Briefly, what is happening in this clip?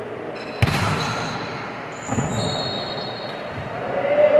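Indoor volleyball practice.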